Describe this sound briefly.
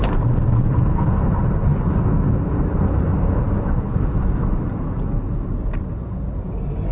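2015 Ford Focus 1.0 EcoBoost turbocharged three-cylinder, heard from inside the cabin, revving up and falling off again and again as the car is driven hard, over a heavy low rumble of road and tyre noise.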